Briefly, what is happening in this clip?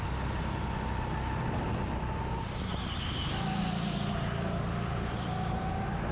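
Go-kart running at speed, heard from the driver's seat: a steady rumble and tyre-on-floor noise with a motor whine that drops in pitch in the corners and climbs again on the straights. Brief high squeals come through in a few of the corners.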